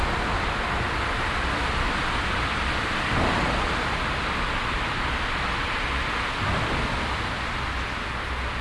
erkrath, unter autobahnbrücke, a3
soundmap: erkrath/ nrw
ambiente unter deutschlands grösster autobahnbrücke, mittags - märz 2007
project: social ambiences/ - in & outdoor nearfield recordings